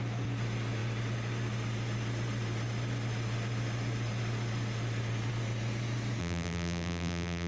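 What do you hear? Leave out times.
1973 Plymouth GTX's stock 440 big-block V8, on its factory exhaust manifolds without headers, idling steadily, heard from over the open engine bay.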